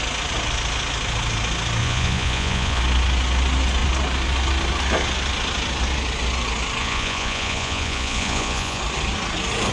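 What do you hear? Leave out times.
Street traffic noise: a motor vehicle engine running as a steady low hum under a wash of outdoor noise.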